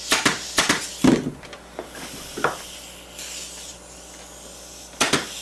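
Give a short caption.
Pneumatic upholstery staple gun firing staples into a wooden chair frame: sharp shots in quick clusters of two to four, with a couple of short stretches of air hiss between them.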